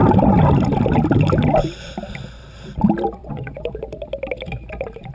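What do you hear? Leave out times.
Underwater sound of a scuba diver's regulator.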